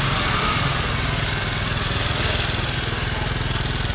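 A small motorbike engine running close by, with a steady low pulsing. It gets louder briefly near the end.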